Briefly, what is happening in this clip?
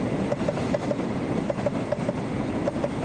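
Oil freight train's tank wagons rolling past.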